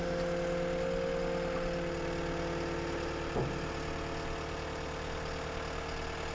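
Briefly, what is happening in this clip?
A couple of sharp knocks.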